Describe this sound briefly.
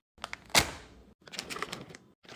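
Glass and plastic food containers and packaging being handled on a counter: a fast, irregular string of taps, clicks, knocks and rustles.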